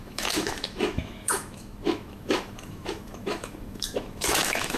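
Crunchy baked cheddar cheese crisps being chewed, with snack packets crinkling as they are handled; the crackling grows denser and louder near the end.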